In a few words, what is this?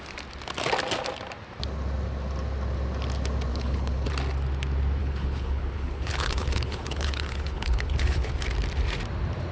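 frying food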